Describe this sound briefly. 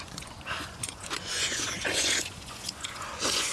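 People eating spicy braised seafood: chewing and mouth noises, with many short clicks and clatters of chopsticks against bowls and shells, over a steady low rumble.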